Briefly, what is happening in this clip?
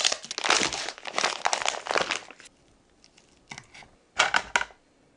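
Kitchen knife chopping food on a cutting board: a steady run of sharp knocks, at times quickening into fast strokes, broken by a few short pauses.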